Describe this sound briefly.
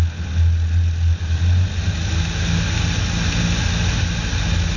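Airboat engine and propeller running with a loud, steady low drone as the boat moves over the water.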